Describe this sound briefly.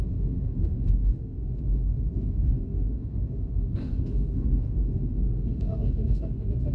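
Steady low rumble of a car's engine and tyres heard from inside the cabin while driving slowly on a paved town road, with a few sharp knocks and rattles from bumps.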